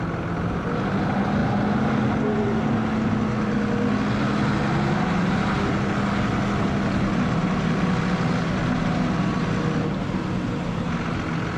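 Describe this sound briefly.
John Deere 6155R tractor's six-cylinder diesel engine running steadily while the tractor pushes snow with a front-mounted plow.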